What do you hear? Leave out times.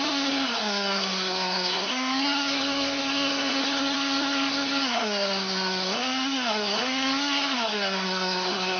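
Countertop blender motor switching on and running at high speed, puréeing cooked squash, milk and broth into a smooth soup. Its pitch steps up and dips back several times as it runs.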